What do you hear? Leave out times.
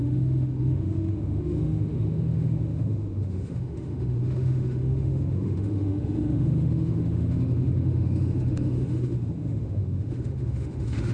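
Scania K410 coach's DC13 inline six-cylinder diesel running under way, heard inside the cabin on the upper deck: a steady low drone whose pitch shifts up and down with engine speed.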